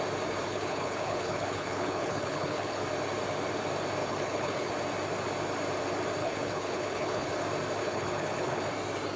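Steady fan-like hiss with a faint hum underneath, easing slightly just before the end.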